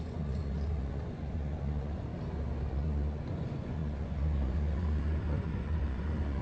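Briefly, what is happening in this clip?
2018 Bobcat T595 compact track loader's diesel engine running under varying load as the machine drives, turns and lifts its bucket.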